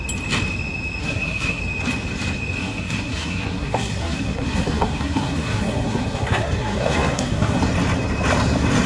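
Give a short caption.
Small diesel switcher locomotive rumbling steadily as it moves along yard track, growing louder as it comes near.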